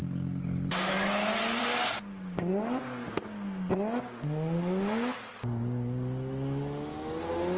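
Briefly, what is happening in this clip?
Mazda FD RX-7's street-ported twin-rotor 13B rotary engine through an RE Amemiya cat-back exhaust. It idles steadily.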